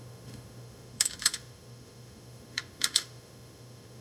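Light metal-on-metal clicks and clinks of small steel differential parts (spider gears) being picked up and fitted into a Can-Am Smart-Lock front differential's carrier: a pair of clicks about a second in and a quick cluster of three near three seconds.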